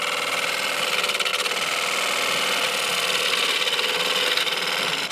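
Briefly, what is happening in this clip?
Wood lathe spinning a wooden Cuban yoyo reel blank made from dimensional lumber, with a turning gouge cutting the wood: a loud, rough scraping hiss.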